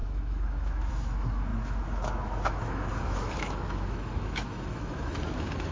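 Steady low outdoor background rumble, with a few light clicks and taps scattered through the middle.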